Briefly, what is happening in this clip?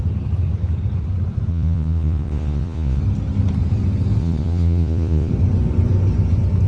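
Performance car engines running in a drift-course staging line, a steady low rumble.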